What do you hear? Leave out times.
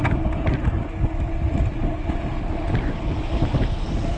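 Wind buffeting the camera microphone on a moving bicycle at about 25–30 km/h, a dense steady rumble mixed with tyre noise on a concrete road.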